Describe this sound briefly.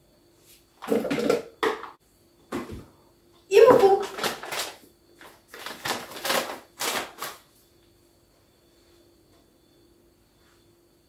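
Handling noises of ingredients going into a Thermomix bowl.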